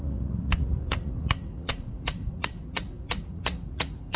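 Small hammer tapping steadily on a steel bearing puller, about eleven quick metallic taps a little under three a second starting about a second in, to jar a stuck cast iron hand wheel loose from its shaft.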